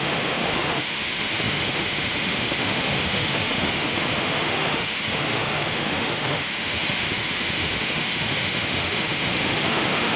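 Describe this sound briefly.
Industrial vertical band saw running and ripping a balsa wood plank: a loud, steady rushing noise of motor and blade in the wood, with a few brief dips.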